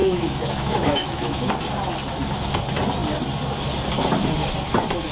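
Food sizzling in a hot frying pan on a restaurant kitchen range, with metal utensils clinking and scraping against the pans several times.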